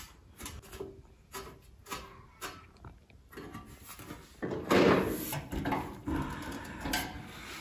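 Small metal clicks and scrapes as step bolts are hand-threaded into a steel griddle side shelf. About four and a half seconds in comes a loud metal clatter and rattle as the shelf is handled against the griddle's frame.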